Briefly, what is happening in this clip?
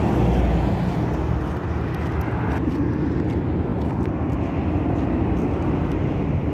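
Steady road traffic noise from cars on a city street, an even hum that swells and fades gently.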